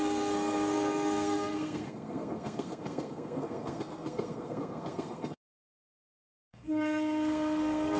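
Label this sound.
train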